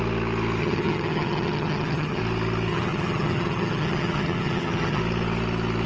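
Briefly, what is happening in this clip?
New Holland 5500 tractor's diesel engine running steadily at idle, an even, unchanging drone.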